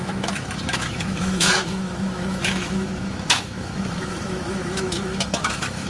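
Steel shovel scraping and scooping wet concrete into a metal pan, with sharp scrapes about a second apart, over the steady drone of an engine.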